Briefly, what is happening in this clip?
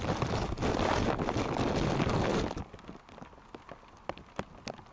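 Wind gusting over a plastic-bag-covered camera microphone, with the bag rustling.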